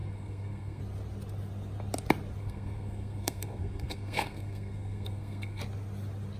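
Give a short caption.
Steady low hum with a few light knocks and taps from a cardboard box being handled and turned.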